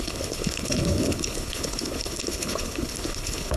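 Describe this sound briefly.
Underwater coral reef ambience picked up by a camera sitting on the reef.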